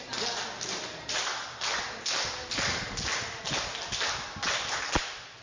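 A group clapping and stamping together in a rhythm of about two beats a second, with one sharp, louder crack near the end.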